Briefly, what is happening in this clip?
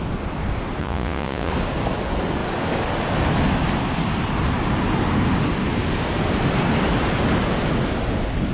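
Sea surf breaking and washing up the shore, with wind rumbling on the microphone.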